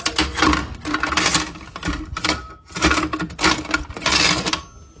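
Metal flatware with wooden handles clattering and clinking in a clear jar as a hand rummages through it and lifts pieces out. It comes in repeated rattling bursts that stop shortly before the end.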